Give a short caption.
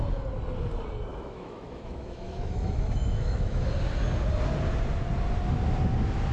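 Electric unicycle hub motor whining, its pitch following the speed.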